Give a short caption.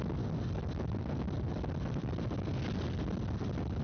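Steady drone of a vehicle's engine and road noise while driving at speed, heard from inside the vehicle, with the low rumble loudest and no change in pace.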